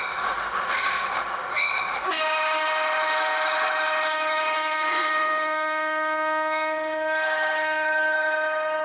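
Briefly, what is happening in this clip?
BNSF diesel locomotive's multi-chime air horn sounding two long blasts.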